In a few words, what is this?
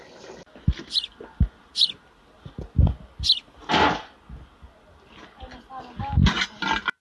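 cookware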